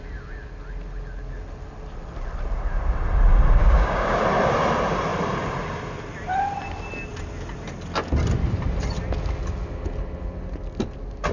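A car driving up at night: its engine and tyre rumble swell to a peak about three and a half seconds in, then fade as it slows. Several sharp knocks follow in the second half.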